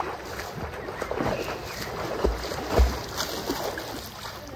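Lake water lapping and sloshing against a floating dock, with small splashes from a swimmer. Two low thumps come about half a second apart midway through.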